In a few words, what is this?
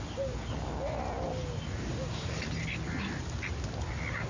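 animal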